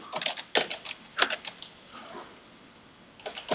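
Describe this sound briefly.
Typing on a computer keyboard.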